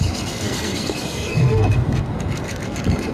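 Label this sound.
fishing reel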